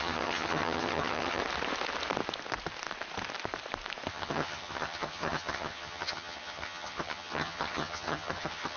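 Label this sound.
rain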